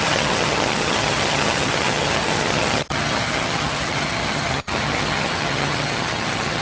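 Waterfall water rushing in a steady, even roar, broken by two split-second gaps about three and four and a half seconds in.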